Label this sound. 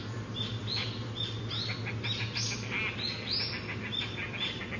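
bird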